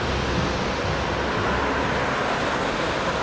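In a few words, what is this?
traffic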